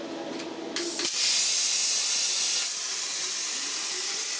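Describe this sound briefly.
CNC plasma cutter cutting a circle out of 5 mm plate.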